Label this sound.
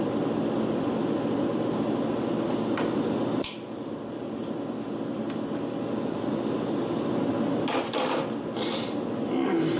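hum and tools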